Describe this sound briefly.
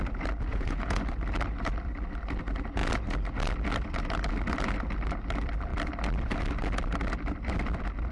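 Radio-controlled off-road truck driving hard over rough ground, heard from its onboard camera: loud rushing noise full of rattles and knocks.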